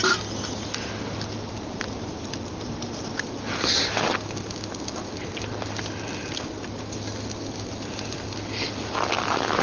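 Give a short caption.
A wood campfire crackling quietly.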